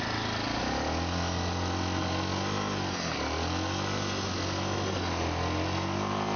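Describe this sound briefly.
Yamaha Grizzly 350 ATV's single-cylinder four-stroke engine running while under way.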